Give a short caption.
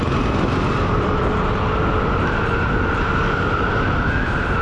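Motorcycle running at cruising speed, with heavy wind rumble on the microphone. A steady engine whine holds and creeps slightly higher.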